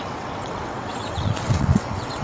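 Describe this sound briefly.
Small birds at hanging backyard feeders.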